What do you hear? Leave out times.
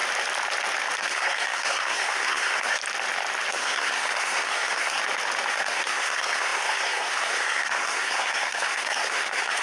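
Steady rain falling on a flowerbed: a dense, even crackle of many small drops striking leaves and petals.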